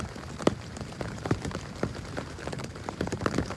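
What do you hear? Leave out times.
Rain falling on a tent's fabric, heard from inside: a steady hiss of rain with many single drops striking as sharp taps.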